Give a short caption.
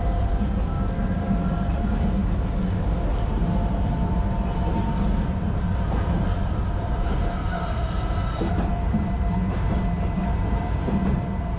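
Sangi Railway Hokusei Line 762 mm narrow-gauge electric train running, heard from inside the driver's cab: a steady low running rumble with a constant whine, and wheels clicking now and then over rail joints.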